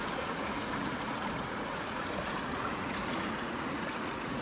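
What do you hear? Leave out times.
Shallow rocky stream running over stones: a steady rush of water.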